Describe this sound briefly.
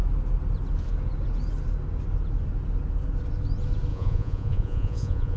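A work truck's engine idling: a steady low rumble with a faint steady hum above it.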